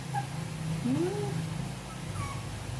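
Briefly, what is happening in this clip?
Young puppies whimpering.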